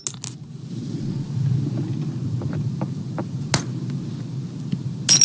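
Hammerstone striking a flint core while a Levallois core is being shaped: a few light clicks at the start, one sharp crack near the middle, and a quick ringing cluster of strikes near the end, over a low steady hum.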